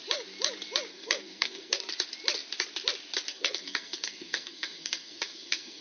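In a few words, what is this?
clapping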